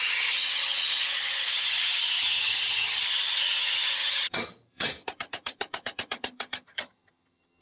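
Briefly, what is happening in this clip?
A sharp knock.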